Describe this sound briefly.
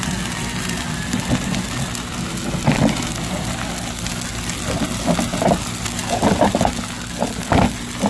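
T-bone steaks sizzling on a griddle plate over a fire pit, with a steady frying hiss.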